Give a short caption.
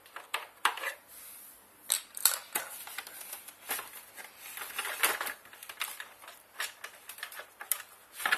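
Plastic body of an Ultra Grind Plus rice grinder being handled and turned over on a tile floor: scattered clicks, knocks and short scrapes.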